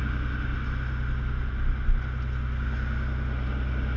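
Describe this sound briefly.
A boat engine running steadily.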